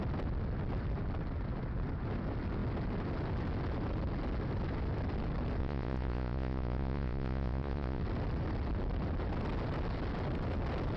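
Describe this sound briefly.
Wind buffeting the camcorder microphone at the side window of a car driving at road speed.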